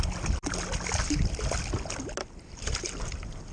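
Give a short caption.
Water splashing and sloshing beside a small boat as a hooked fish thrashes at the surface and is lifted clear on the line, with many short irregular splashes.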